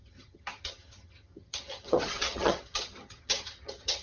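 A dog making a few short, whiny vocal sounds about two to three seconds in, among scattered light clicks and knocks.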